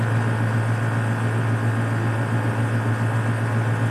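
Steady low hum with a faint hiss underneath: room background noise, with no distinct event.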